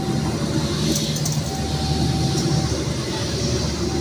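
Coaches of a Pangrango passenger train rolling past close by: a steady rumble and rattle of steel wheels on the rails, with a faint high whine that comes and goes.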